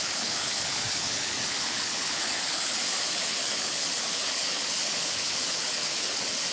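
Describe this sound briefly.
Waterfall rushing steadily into a pool: loud, even noise of falling water. A few brief low thumps break through.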